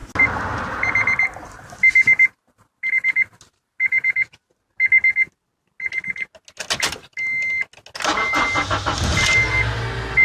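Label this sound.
car engine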